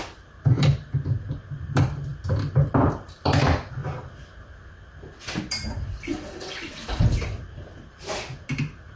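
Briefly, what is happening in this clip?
Handheld can opener cutting round a metal tin of milk: irregular clicks and clanks of the cutter on the rim.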